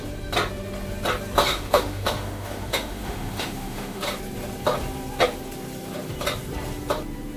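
Spatula stirring and clinking against a stainless steel wok, about one to two strikes a second, as ginger and garlic sizzle in hot oil. The strikes grow fainter near the end.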